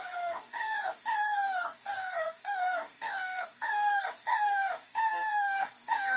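Shih Tzu puppy whining over and over, about two high-pitched cries a second, each one dropping in pitch at its end.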